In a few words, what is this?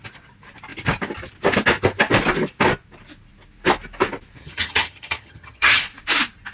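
exhaust part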